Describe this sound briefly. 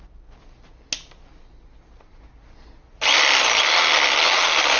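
Makita 4329 jigsaw running free in the air, not cutting.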